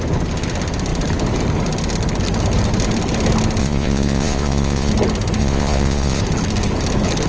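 Small outboard motor running steadily with a low rumble and a faint hum, mixed with wind noise on the microphone.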